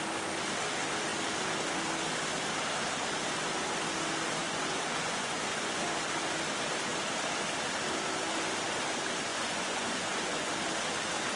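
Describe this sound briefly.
Water running down a watermill's wooden flume, a steady, continuous rushing.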